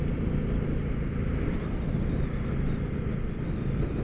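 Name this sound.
motorcycle engine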